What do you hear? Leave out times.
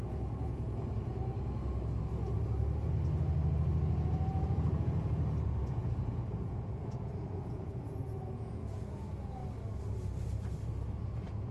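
A NABI 40-foot transit bus's Caterpillar C13 ACERT diesel engine running under way, heard from inside near the back. A steady low rumble is joined by a whine that rises and falls in pitch several times as the bus speeds up and slows.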